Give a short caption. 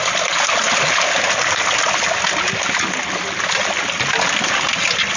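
Water splashing and churning as a dense catch of carp thrash in a drawn-in fishing net in shallow pond water, with many quick, irregular splashes.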